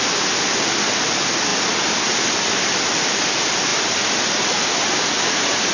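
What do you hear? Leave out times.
Steady roar of Niagara Falls, a dense, even rush of falling water.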